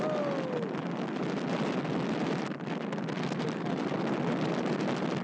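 Wind buffeting the camera's microphone in a steady rush while descending under an open BASE parachute. Near the start a short high yell is held, then falls in pitch.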